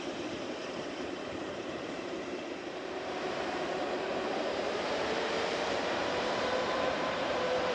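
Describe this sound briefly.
Jet engines of a Boeing 787 Dreamliner, General Electric GEnx-1B turbofans, running with a steady whine.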